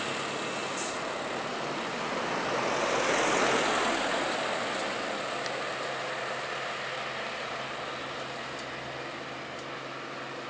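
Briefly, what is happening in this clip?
Road traffic on a steep climb: heavily loaded trucks crawling uphill with a steady engine hum, while four vehicles swell past and fade one after another.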